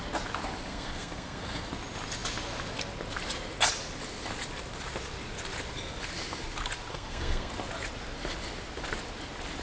"Round Midnight Ferragosto walk back home in the time of COVID19": soundwalk.
Chapter CLXXX of Ascolto il tuo cuore, città. I listen to your heart, city
Friday, August 14th, 2021. More than one year and five months after emergency disposition due to the epidemic of COVID19.
Start at 11:46 p.m. end at 00:45 a.m. duration of recording 48’55”
As binaural recording is suggested headphones listening.
The entire path is associated with a synchronized GPS track recorded in the (kmz, kml, gpx) files downloadable here:
This path is the same as the second path of one year before, August 14th, 2020: